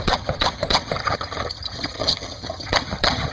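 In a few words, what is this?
handgun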